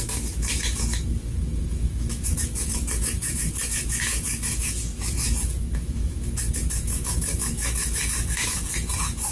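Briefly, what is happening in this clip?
A metal-tipped dotting tool scraping and crumbling pressed eyeshadow powder in its palette pans.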